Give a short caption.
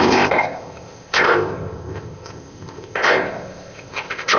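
Steel tie-down chains and chain binders rattling and clanking against a trailer's steel frame as the load is unchained. The rattling comes first.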